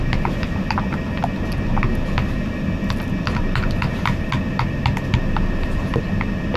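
A plastic stirrer clinking and tapping against the side of a heat-resistant glass bowl while stirring a watery slime mixture. The light, irregular clicks come quickest a little past the middle, with about five sharp ones in a row.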